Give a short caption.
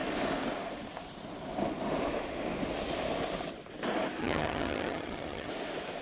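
Snowboard riding over soft spring snow: the board's base and edges hiss and scrape on the snow, swelling and easing with the turns.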